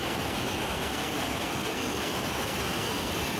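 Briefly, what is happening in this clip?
Shallow river rushing steadily over rocks and small cascades.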